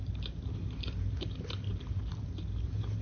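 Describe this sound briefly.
Close-miked chewing of a shrimp po' boy sandwich with air-fried, cracker-crumb-coated shrimp on French bread: a steady run of small wet mouth clicks and light crunches.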